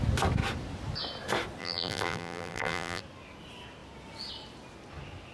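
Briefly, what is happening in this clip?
A steel cleaver chopping celery leaves on a wooden cutting board.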